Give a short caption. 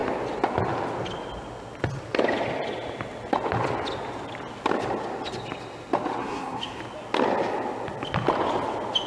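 Tennis rally.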